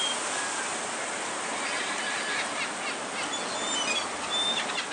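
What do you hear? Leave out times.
Steady rush of sea water along the shore.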